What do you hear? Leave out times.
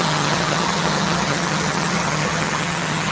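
Surf washing onto a sandy beach, with a steady low hum underneath that wavers slightly in pitch.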